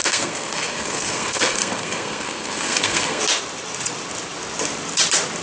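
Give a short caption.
Small, newly lit kindling fire of birch bark, cardboard, dried grass and wood shavings crackling, with irregular sharp pops over a faint hiss as it catches.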